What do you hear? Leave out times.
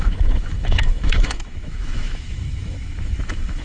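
Mountain bike descending a rocky, rooty trail: a steady low rumble of wind on the microphone, with frequent sharp knocks and clatter as the tyres and frame hit rocks and roots.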